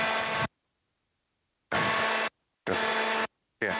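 Steady machinery hum with several fixed tones, heard in three short stretches that cut in and out abruptly, as a video call's noise gate opens and shuts. A man says "yeah" near the end.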